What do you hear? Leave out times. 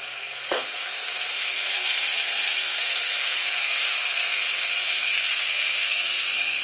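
Steady, thin, hissing and rattling machine noise from a single-drum road roller working a gravel road surface, with no deep rumble.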